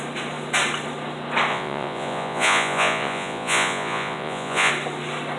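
Someone gulping a drink from a plastic cup, about one swallow a second, then a sharp knock near the end as the cup is set down on the table.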